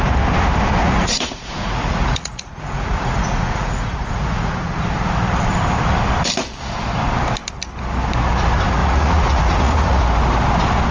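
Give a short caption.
Remington 1875 CO2 air revolver firing wadcutter pellets.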